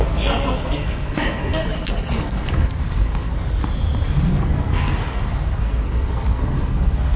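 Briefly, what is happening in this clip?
Tennis rally on a clay court: a racket striking the ball and the ball bouncing make scattered sharp pops, over a steady low rumble.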